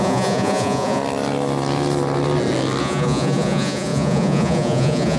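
Several off-road motorcycle engines running hard together in a race, a loud overlapping drone whose main note drops about one and a half seconds in as the bikes change speed.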